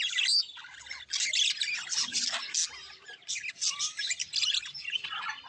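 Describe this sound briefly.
Budgerigars chattering and warbling.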